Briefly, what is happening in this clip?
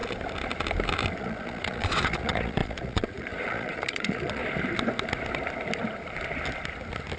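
Underwater reef sound picked up by a GoPro inside its waterproof housing.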